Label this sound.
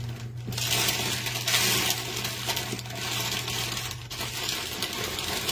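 clicks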